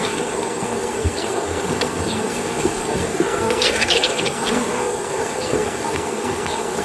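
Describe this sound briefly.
Flies buzzing around a fresh buffalo carcass over a steady high-pitched insect drone.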